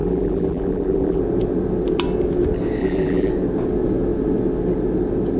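Steady low electrical hum, with a small click about one and a half seconds in as a test-lead clip is attached to a power connector, and a brief high hiss a second later.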